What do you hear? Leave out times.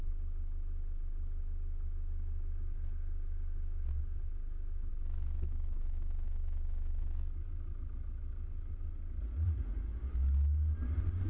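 Toyota Hilux Vigo pickup driving over soft sand dunes, heard from a hood-mounted camera: a heavy low rumble throughout, with the engine revving up and easing off in three surges.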